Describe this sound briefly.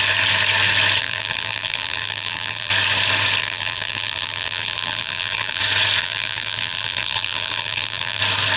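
Tofu cubes shallow-frying in hot oil in a small pan: a steady sizzle with fine crackling as the pieces are turned with chopsticks.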